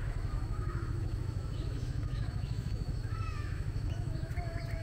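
Birds calling with scattered short chirps and whistles over a steady low rumble.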